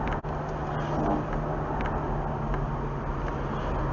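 Ferrari 430 Scuderia's 4.3-litre naturally aspirated V8 running steadily at a constant pitch, with tyre and wind noise, heard from inside the car. The sound drops out briefly about half a second in.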